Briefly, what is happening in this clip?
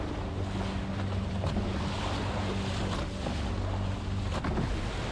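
A boat's engine running at a steady hum, under wind buffeting the microphone and the wash of rough water.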